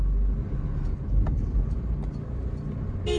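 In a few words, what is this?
car horn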